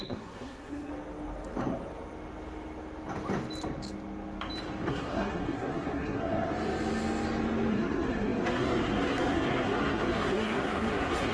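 Office photocopier starting a full-colour copy job: a few clicks, then motors spinning up with rising whines and a steady hum that grows gradually louder. A fuller whirr joins about eight and a half seconds in as the copy prints.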